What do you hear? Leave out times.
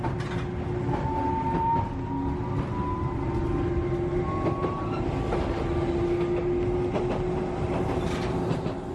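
Tokyu Setagaya Line tram (a 300 series car) running along its track, heard from inside the car: a steady rumble of wheels on rail with the traction motors' whine.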